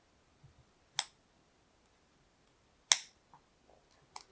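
Metal tweezers clicking against a tiny 1/6-scale figure knife as they try to grip a small part: three sharp clicks, about a second in, about three seconds in (the loudest) and near the end.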